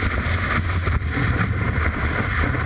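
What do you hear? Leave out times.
Snowboard-mounted action camera at speed: a steady loud rush of wind on the microphone over the rumble and hiss of the board's base running through snow, with snow spray churned up behind the board.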